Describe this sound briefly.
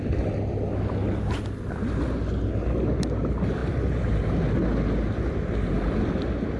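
Wind buffeting the microphone.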